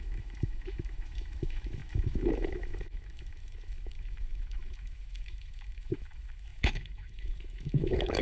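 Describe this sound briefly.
Underwater water noise picked up by a camera in its housing.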